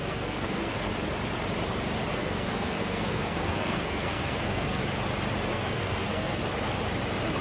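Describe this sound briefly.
Rushing water of a small cascade in a rocky mountain stream, a steady, unbroken hiss.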